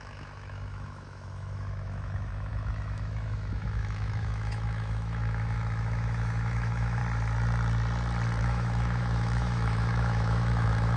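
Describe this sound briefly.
Tractor diesel engines running hard under heavy load.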